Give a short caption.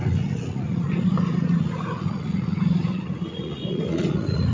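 Mixed road traffic passing close by: small motorcycle and scooter engines with a light pickup truck, cars and a minibus moving slowly past. It makes a steady low engine rumble that swells as vehicles go by.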